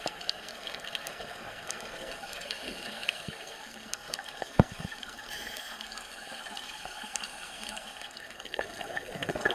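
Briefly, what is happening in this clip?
Scuba diver's exhaled bubbles rushing from the regulator in three swells.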